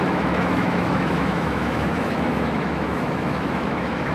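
Steady outdoor background din with a faint low hum in the first second or so, and no distinct single event.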